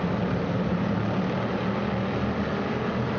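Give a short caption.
Engines of a pack of hobby stock race cars running hard at racing speed, a loud, steady drone of several engines together.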